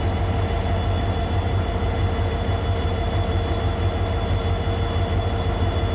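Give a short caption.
A pair of coupled diesel locomotives idling at a standstill: a steady, unchanging engine drone over a low rumble, with a few constant whining tones on top.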